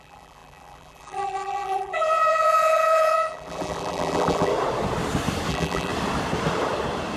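Transport for Wales Class 158 diesel multiple unit sounding its two-note horn about a second in: a short lower note, then a louder higher note held for about a second and a half. The train then runs past with a steady rumble and a clatter of wheels over the rail joints, slowly fading.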